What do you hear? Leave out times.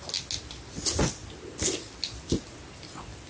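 Scattered faint clicks and taps of small plastic parts as a toy gun accessory is handled and pressed into a plastic action figure's hand.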